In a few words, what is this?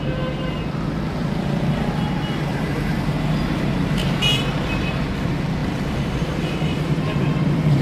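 traffic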